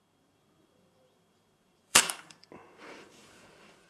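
Air rifle firing a single shot about two seconds in: one sharp crack followed by a short, fading tail of quieter noise.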